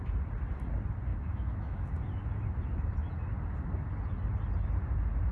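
Outdoor background sound: a steady low rumble, with a few faint bird chirps now and then.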